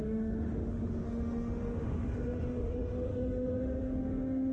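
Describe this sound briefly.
125cc two-stroke TAG kart engine at full throttle, its pitch climbing steadily as the kart accelerates down the straight.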